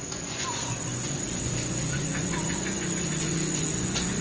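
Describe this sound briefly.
Crickets trilling in a steady, high-pitched chorus.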